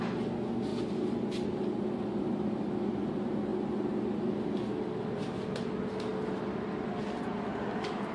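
A steady mechanical hum, like a motor or fan running, with a few faint clicks and ticks scattered through it.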